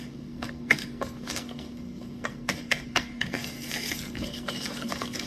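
Wire whisk beating muffin batter in a plastic mixing bowl, with quick, irregular clicks and taps of the wires against the bowl. A faint steady hum sits underneath.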